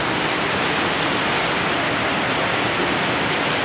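Steady rain, an even hiss with faint scattered ticks.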